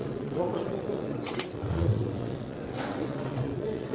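Indistinct voices and background chatter in a large hall, with two sharp clicks, one about one and a half seconds in and one near three seconds.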